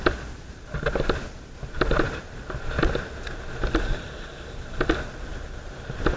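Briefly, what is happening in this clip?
Skis sliding and scraping over groomed snow.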